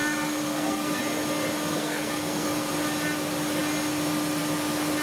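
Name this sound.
milling machine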